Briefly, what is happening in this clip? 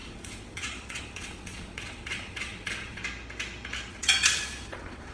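Hands working a bicycle tire's rubber bead around the wheel rim: a string of faint scrapes and clicks.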